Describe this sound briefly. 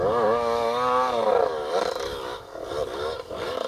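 Yamaha YZ125 two-stroke dirt bike engine revving hard on a steep grassy climb, heard from a distance.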